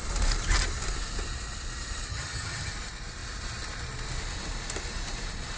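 Vehicle driving along a wet road, heard from inside the cabin: a steady low engine and road rumble with a haze of tyre noise.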